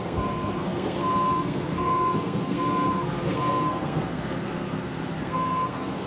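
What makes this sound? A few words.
excavator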